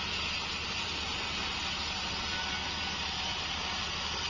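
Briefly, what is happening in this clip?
Band sawmill running steadily while sawing wadang wood: a low hum under a bright, even hiss.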